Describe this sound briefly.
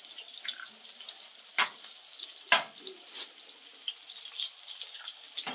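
Water trickling and splashing, with drips and a few louder sudden sounds spread through it.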